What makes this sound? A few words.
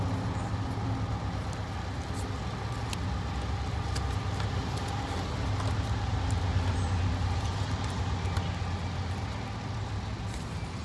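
road traffic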